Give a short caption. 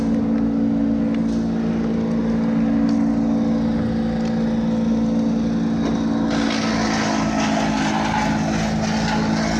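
A small engine running steadily.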